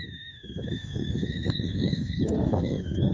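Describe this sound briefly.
Wind gusting against the microphone in uneven rumbling blasts.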